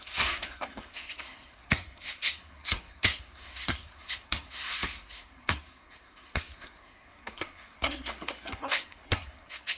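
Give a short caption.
Basketball bouncing on concrete as it is dribbled.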